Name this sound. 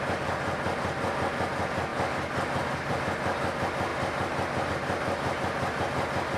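motorcycle engine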